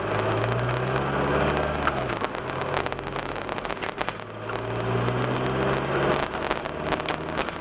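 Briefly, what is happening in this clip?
Car engine heard from inside the cabin, pulling away from a green light and accelerating, over tyre and road noise.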